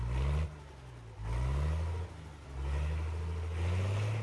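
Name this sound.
combine engine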